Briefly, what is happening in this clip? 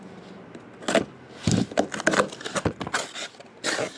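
Cardboard shipping case being opened by hand: an irregular run of scrapes, rustles and knocks as its flaps are pulled back and the boxes packed inside are uncovered.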